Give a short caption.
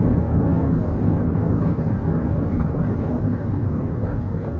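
Volkswagen Polo's 1.4-litre petrol engine and road noise heard inside the cabin while driving.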